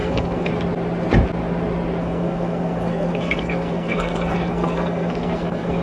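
Apple drink poured from a carton into a stemmed glass, the liquid splashing in from about three seconds in. A single sharp knock about a second in, over a steady low hum.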